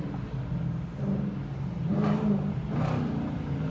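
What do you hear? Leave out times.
Dodge Challenger R/T's Hemi V8 heard from inside the cabin, pulling through the gears several times with revs rising and falling.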